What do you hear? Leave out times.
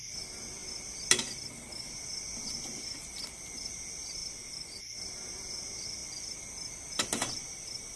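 Crickets chirping steadily in the background, with a few sharp clinks of a metal ladle against an aluminium cooking pot as it stirs.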